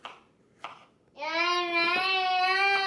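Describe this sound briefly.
A knife chopping strawberries on a plastic cutting board.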